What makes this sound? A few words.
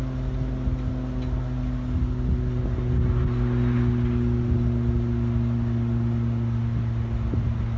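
engine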